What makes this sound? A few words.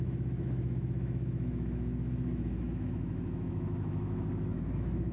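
bus engine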